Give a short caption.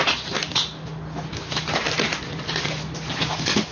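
Disposable gloves being pulled on and plastic sheeting being handled.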